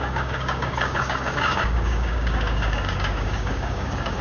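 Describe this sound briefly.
Small crawler bulldozer's diesel engine running hard.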